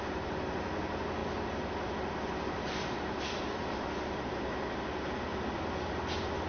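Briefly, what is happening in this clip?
Steady machine drone with a low hum under an even rushing noise, broken by a few short sharp sounds.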